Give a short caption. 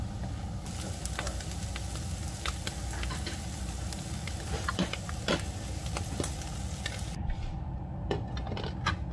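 Wooden spatula stirring mussels in a frying pan, scraping and knocking against the pan in scattered clicks.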